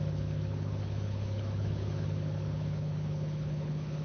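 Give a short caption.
Twin Cummins QSC 500 marine diesel engines running hard under way, a steady heavy drone over the rush of the wake.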